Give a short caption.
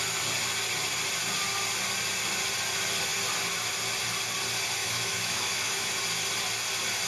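Carbide four-flute end mill cutting dry into a cast-iron mill slide on a CNC-converted PM-30 milling machine, the spindle and cut running steadily together with a wet/dry shop vac pulling away the chips.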